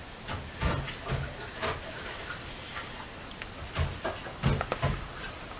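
Afterlight Box ghost-box app playing through its speakers: a steady hiss of noise broken by short chopped bursts of sound, about six of them, the loudest near the end.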